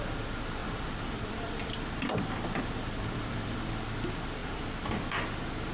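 Sharp handling clicks and knocks as a rubber upper radiator hose and its clamp are worked back into place with pliers: a quick cluster of three, then two more a few seconds later, over a steady low hum.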